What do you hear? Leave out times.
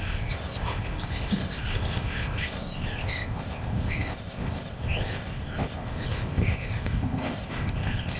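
Canaries calling.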